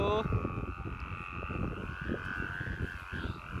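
Humming bow (ḍāk) of a big chong kite droning in flight: a steady high hum that wavers slightly in pitch, over wind rumble on the microphone.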